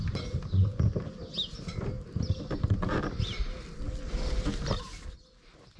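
Close-up handling noise of nitrile-gloved fingers rubbing and wiping along a fresh sealant bead around a boat window frame: scuffing, small knocks and brief squeaks over a low rumble, which drops away about four and a half seconds in, leaving a few sharp clicks.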